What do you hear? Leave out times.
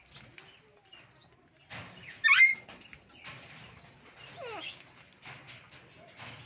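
Sun conures calling: about nine short, sharp, high-pitched screeches at uneven intervals, with softer, lower chatter between them.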